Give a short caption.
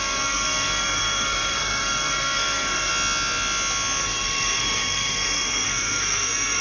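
Ultrasonic water-flow system running: a steady electric hum made of many high-pitched tones, with a faint noisy floor beneath.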